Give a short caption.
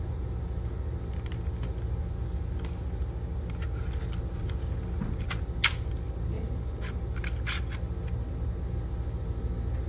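Scattered sharp plastic clicks and knocks as a foldable toy drone is handled and its slide-in battery pack is pulled from the rear compartment.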